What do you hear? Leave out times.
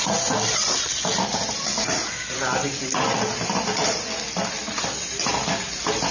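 Vegetables stir-frying in a steel wok: a steady frying sizzle with a steel ladle repeatedly scraping and knocking against the pan.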